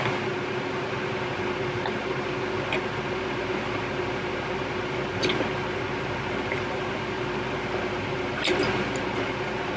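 Soft handling of plastic sewing clips on layered fabric: a few faint clicks as clips are pushed onto the fabric edge, the loudest near the end, over a faint steady hum.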